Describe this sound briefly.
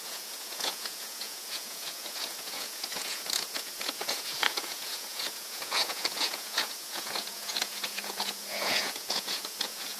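Origami paper rustling and crinkling under the fingers as it is folded and pressed into a 3D model, with many small, irregular crackles and ticks.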